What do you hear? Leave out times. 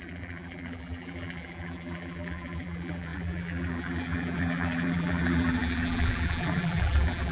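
Isotta Fraschini Asso 750 W18 petrol engines of the torpedo boat T-26 running at speed, growing steadily louder as the boat closes in, with the rush of its bow wave and spray.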